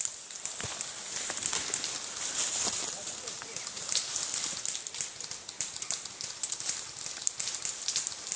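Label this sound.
airsoft gun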